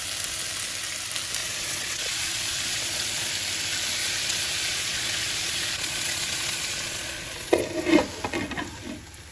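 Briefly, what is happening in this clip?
Vegetables sizzling as they fry in a nonstick wok and are stirred with a silicone spatula, a steady hiss.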